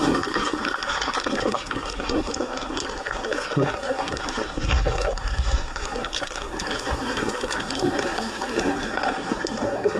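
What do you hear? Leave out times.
Muffled gurgling and sloshing of water around a camera held underwater, with many small knocks and clicks throughout.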